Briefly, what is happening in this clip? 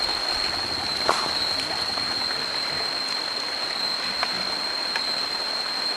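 Outdoor ambience: a steady, high-pitched drone of insects over an even hiss, with a few faint clicks.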